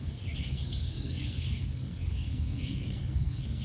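Outdoor background sound: a steady low rumble with small birds chirping and twittering faintly throughout.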